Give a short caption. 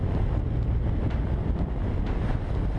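Riding motorcycle heard from its onboard camera: a steady rumble of wind buffeting the microphone, with the engine of the BMW adventure bike running underneath.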